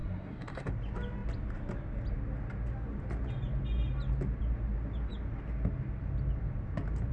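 Chickens clucking, with a few short high chirps and scattered clicks over a steady low rumble.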